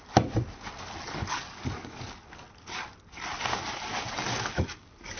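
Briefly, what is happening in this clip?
Thin plastic bag crinkling and rustling as it is pulled and cut off a new pan, with a few sharp clicks and light knocks.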